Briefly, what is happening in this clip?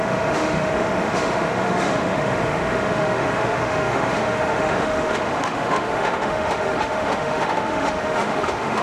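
Cincinnati No. 6 Dual Power vertical mill's power feed drive and gearing running steadily while the table feed rate is power-shifted from its slowest speed up toward its fastest. It makes a dense whirring gear noise with faint ticking and a held tone.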